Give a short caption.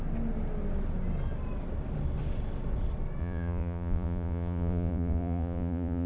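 Scania L94UB bus running under way, with low engine rumble and a pitched whine from the driveline and ZF HP502C automatic gearbox.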